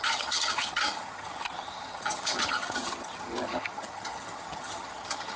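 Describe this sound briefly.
Steel chain clinking and rattling as it is wrapped and hooked around a log under a log-carrying cart, in bursts of sharp metallic clicks.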